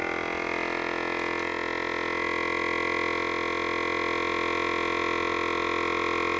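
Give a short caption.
Caso VC10 vacuum sealer's pump running steadily as it draws the air out of a bag of cooked corn, its hum growing slightly louder.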